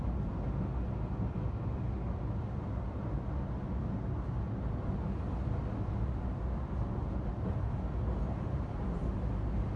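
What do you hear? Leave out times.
Tosaden 600-type street tram running, heard from inside the car: a steady low rumble of wheels and motors.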